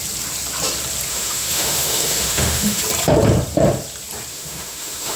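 Kitchen tap running into a steel sink while rambak krecek (dried hide crackers) are rubbed and rinsed by hand in a plastic colander under the stream. Two brief louder sounds come about three and a half seconds in.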